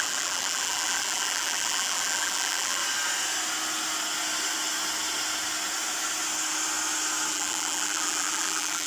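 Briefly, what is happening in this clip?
Handheld hair dryer running steadily, a constant rush of air with a faint steady motor hum, blowing over fresh spray paint to dry it.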